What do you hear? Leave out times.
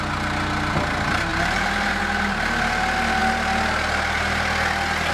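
Hyster H155XL forklift engine running while the forklift drives about.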